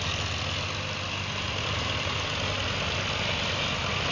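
Belarus MTZ 510 tractor's four-cylinder diesel engine running steadily while pulling a trolley loaded with soil, growing slightly louder as it comes closer.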